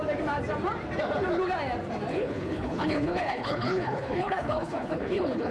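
Lively chatter of a group of people talking at once, several voices overlapping with no pause.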